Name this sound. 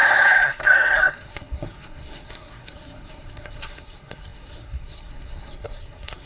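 rooster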